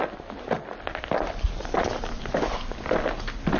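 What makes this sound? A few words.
squeal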